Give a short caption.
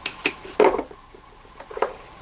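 Hard plastic toy playset parts being handled: irregular clicks, knocks and light rattles as pieces are picked up, moved and set down, in short clusters with pauses between.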